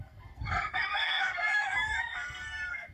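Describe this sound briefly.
Gamefowl roosters crowing.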